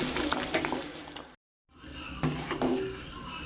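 Metal ladle stirring and scooping thick payasam in a metal pot, with short clicks and knocks of the ladle against the pot. The sound cuts out completely for a moment about one and a half seconds in, then the clicking resumes more quietly.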